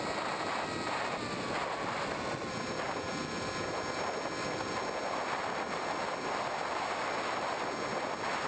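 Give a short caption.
Electric motor and propeller of a Skywalker FPV plane, heard from its onboard GoPro as a steady whine over rushing air.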